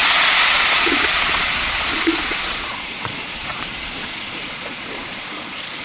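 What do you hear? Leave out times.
White wine sizzling as it is poured into a hot pan of oil and garlic.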